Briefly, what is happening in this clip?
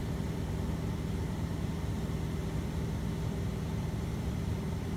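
Cockpit noise of a Van's RV-6A in steady cruise: the single piston engine and propeller make an even drone with a strong low hum, under a constant rush of airflow.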